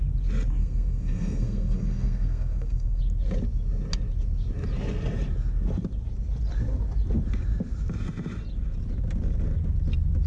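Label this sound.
rumble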